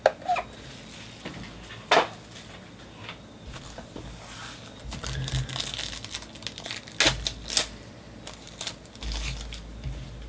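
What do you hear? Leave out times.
Plastic shrink-wrap on sealed trading-card boxes being torn off and crumpled in the hands, with sharp taps and clicks as the boxes and card packs are handled.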